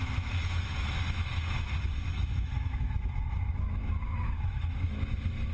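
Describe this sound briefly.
A car lapping a race track at speed: steady wind rush over the microphone, with the engine note repeatedly climbing as it accelerates and dropping back at each shift or lift.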